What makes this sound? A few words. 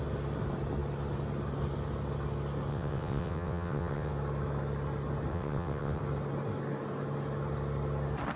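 boat engine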